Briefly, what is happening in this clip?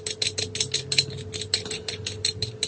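Brass lead-screw nut in its aluminium clamp block being spun by hand along a threaded lead screw.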